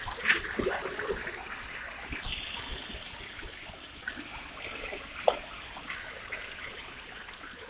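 Water from a tiered garden fountain splashing and trickling into its pool, a steady, moderate wash with small irregular splashes, fading slightly toward the end.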